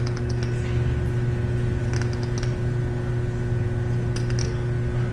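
Poker chips clicking together as a player handles them at the table, in short rattling clusters about every two seconds, over a steady low hum.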